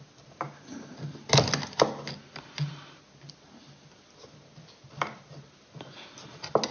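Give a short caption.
Light clicks and taps of brass parts and small tools on a Breguet clock movement being handled during assembly, a dozen or so at irregular intervals.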